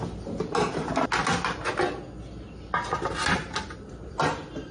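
Metal cake pans and baking trays clanking and knocking against each other and the counter as they are lifted out of a stack and set down, in several short clusters of knocks.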